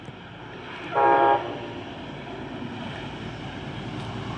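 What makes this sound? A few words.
train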